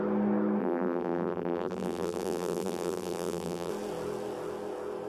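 A steady drone of several low held tones, slowly fading, with a faint hiss coming in about halfway through.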